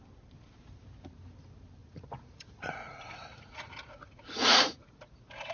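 A man drinking soup from a cup, with small mouth and cup-handling clicks, then one loud, short breath about four and a half seconds in.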